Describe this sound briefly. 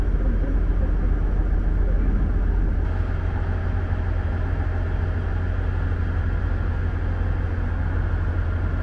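Diesel engine of a KiHa 110-series railcar idling while the train stands at the platform, heard from inside the carriage as a steady low hum.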